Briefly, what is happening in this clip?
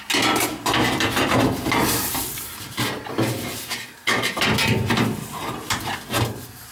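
Sheet-metal front access panel of a Goodman gas furnace being handled and fitted back onto the cabinet.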